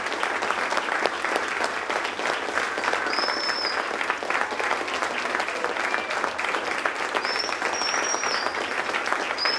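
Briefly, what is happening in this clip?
Audience applauding steadily after a string orchestra piece, many hands clapping at once, with a few short high calls rising above the clapping.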